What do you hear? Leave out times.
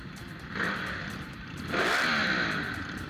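Several superbike engines running together in a slow-moving group, with throttle blips revving up and back down.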